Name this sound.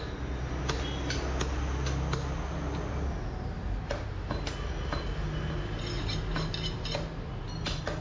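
meat cleaver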